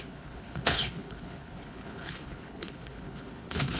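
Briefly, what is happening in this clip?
Hobby knife cutting the packing tape on a cardboard mailer while the box is handled.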